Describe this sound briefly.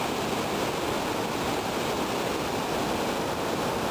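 Loud, steady rushing of a waterfall and white-water river rapids.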